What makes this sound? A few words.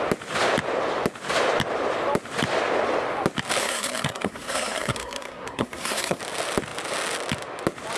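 firework cake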